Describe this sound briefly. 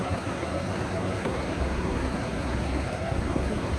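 Fast, shallow stream rushing over rocks, a steady even rush of water.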